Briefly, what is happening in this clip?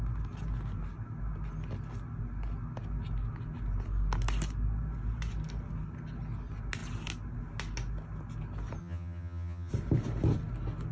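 Product packaging being handled by hand.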